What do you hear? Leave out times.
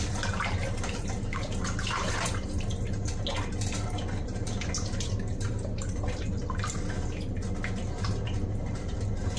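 Vegetable broth sloshing faintly in a pot as a spoon stirs it, with scattered light clicks of the spoon against the pot over a steady low hum.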